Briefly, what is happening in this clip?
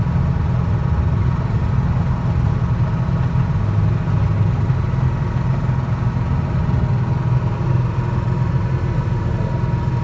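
Petrol engine of a 2-6-2 petrol-hydraulic miniature railway locomotive, running steadily while it pulls the train. Heard close up from the driving cab.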